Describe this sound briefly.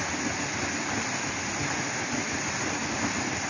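Waterfall: water pouring down a rock face and splashing onto the rocks below, a steady rush that does not change.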